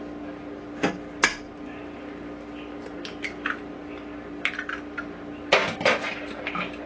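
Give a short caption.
Spatula scraping and knocking against a stainless steel mixing bowl, and an egg cracked into it, giving a series of sharp clicks and knocks.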